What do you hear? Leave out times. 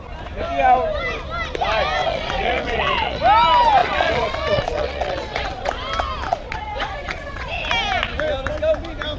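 Young players' high-pitched voices calling and cheering across a softball field.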